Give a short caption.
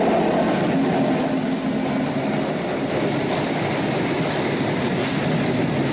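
Brawa H0-scale class 232 'Ludmilla' model diesel locomotive's sound decoder playing diesel engine sound through the model's small speaker.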